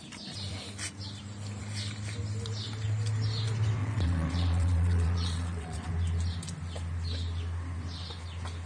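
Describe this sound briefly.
A Doberman pinscher eating moist rice-and-meat food from a stainless steel bowl: wet chewing and smacking, with many short clicks of teeth and food against the metal bowl.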